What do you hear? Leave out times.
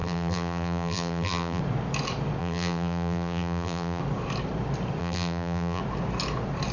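Plastic treat-dispensing ball wobbling and knocking on a tile floor as a kitten pushes it, dry treats rattling inside, heard as irregular small clicks and clatters. A low steady hum runs underneath.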